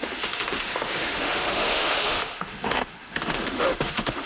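Loud rushing noise with scattered crackles, dipping briefly a little under three seconds in.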